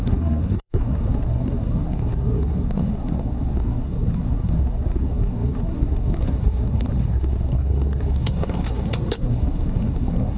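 Road and engine noise heard inside a moving car on a highway: a steady low rumble that drops out for an instant about half a second in.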